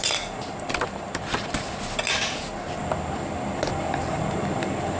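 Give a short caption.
Hands handling a hardcover sketchbook and a metal bulldog clip.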